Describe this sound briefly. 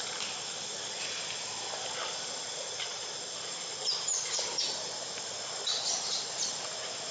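Steady high-pitched drone of forest insects.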